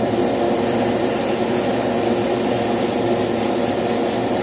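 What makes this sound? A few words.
airbrush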